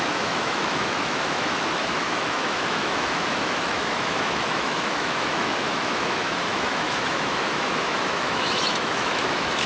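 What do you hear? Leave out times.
Shallow, rocky mountain stream rushing steadily over stones through a riffle: an even, unbroken sound of running water.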